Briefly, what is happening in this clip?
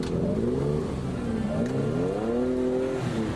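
Suzuki Vitara 4x4 engine revving up and down again and again while driven off-road.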